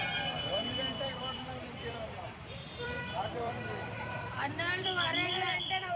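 Several people's voices talking over one another, with road traffic running steadily underneath.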